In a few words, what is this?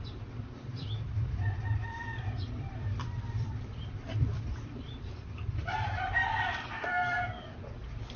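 rooster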